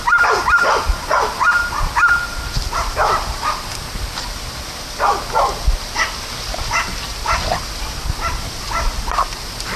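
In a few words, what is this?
dog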